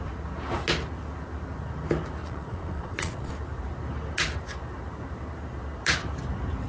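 Kitchen knife cutting through a rolled log of tahini dough and striking the glass work surface beneath it: about six sharp taps spaced roughly a second apart, three of them louder.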